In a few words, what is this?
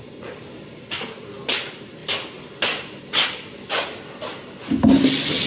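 water tap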